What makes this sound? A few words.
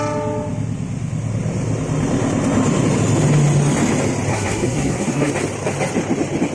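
passenger train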